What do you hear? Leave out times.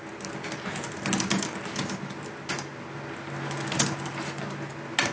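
Computer keyboard typing, faint and irregular: scattered keystrokes and short runs of keys, over a low steady hum.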